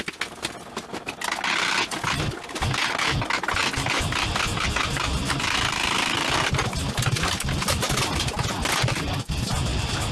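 A handheld power tool working into the rusty steel of a 1954 VW microbus front frame, a rapid rattling clatter thick with metallic clicks, starting about a second in after a short pause.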